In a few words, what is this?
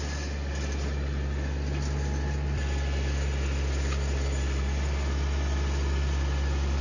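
tractor engine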